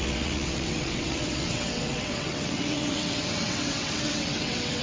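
Abrasive blasting in a blast booth: a steady, loud hiss of compressed air and grit from the blast nozzle playing over a VW Type 3 front wing.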